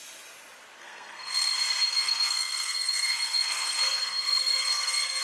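Steel wheels of SJ night-train coaches squealing on the rails as the train rolls slowly along the platform. A high, steady screech sets in suddenly about a second in, after a soft hiss.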